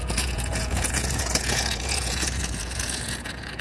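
Kick scooter's small wheels rolling and rattling over sidewalk concrete and asphalt, a steady rough noise with many small knocks, over a steady low hum.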